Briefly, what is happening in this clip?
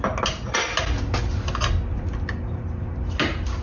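Metal clinks and knocks as a 2-inch aluminum round bar and a small steel vise are set down and shifted on a bandsaw's metal table.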